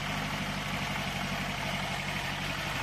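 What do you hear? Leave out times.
Old V4 car engine firing up on its first start after standing unused a long time.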